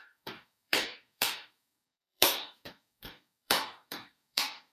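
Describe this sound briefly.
Body percussion.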